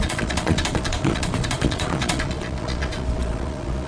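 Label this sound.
cat play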